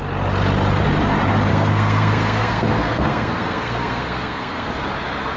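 Road traffic: a motor vehicle's engine hum over a steady rush of tyre and road noise, loudest about two seconds in and then easing off.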